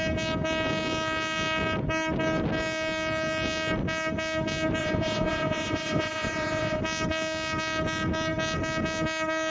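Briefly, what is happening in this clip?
Air horn of the GT22 diesel lead locomotive.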